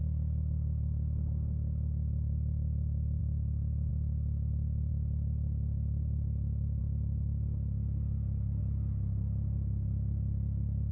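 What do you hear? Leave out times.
Lexus IS350's 3.5-litre V6 heard right at the tip of an HKS Hi Power catback exhaust with an Invidia midpipe.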